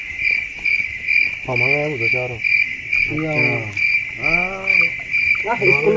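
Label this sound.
cricket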